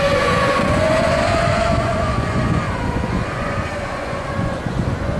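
Eachine Wizard X220s racing quadcopter's brushless motors and propellers screaming in flight on a 5S battery, a high whine whose pitch wavers up and down. It is loudest about half a second in, then slowly fades.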